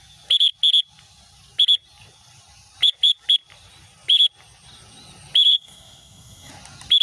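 A whistle blown in short, high-pitched blasts, about a dozen in groups of one to three: the recall call for hand-tamed munias trained to fly back to the handler when they hear it.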